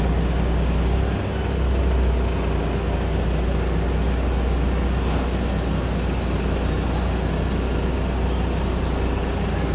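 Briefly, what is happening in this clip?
Boat engines running with a steady, loud low drone and constant hum.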